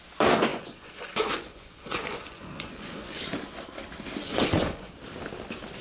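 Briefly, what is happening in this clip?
Door and handling knocks in a small room: a string of separate knocks and clicks.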